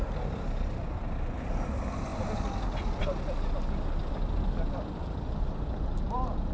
Gosselies, Rue Clément Ader, company race
People running near the airport.
Charleroi, Belgium, 21 October 2011